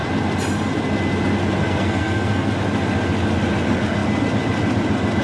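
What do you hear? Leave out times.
Norfolk Southern diesel-electric freight locomotives passing close by, their engines running with a steady low drone over the rumble of the train.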